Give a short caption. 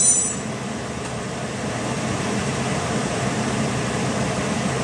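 Steady low appliance hum with faint frying of beef strips in oil in a stainless steel pot.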